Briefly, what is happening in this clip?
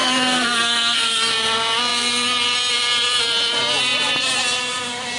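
Radio-controlled racing speedboats running at speed, their small engines giving a loud, high-pitched whine whose pitch wavers up and down as they race.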